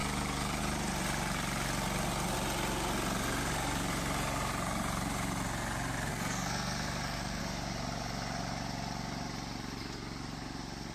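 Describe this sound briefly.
The engine of a patpat two-wheel tractor running steadily as it pulls its trailer.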